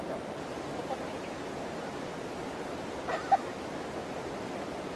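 Steady rushing of river water flowing, with one brief sharp sound about three and a half seconds in.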